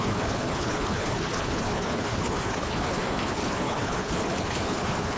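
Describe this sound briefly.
Steady rain falling.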